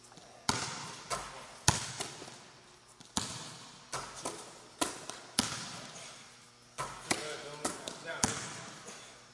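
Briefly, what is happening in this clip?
Basketball bouncing repeatedly on a hardwood-style gym floor during dribbling drills: sharp bounces at an uneven pace, some in quick runs, others spaced out.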